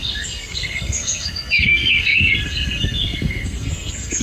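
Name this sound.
scrub robin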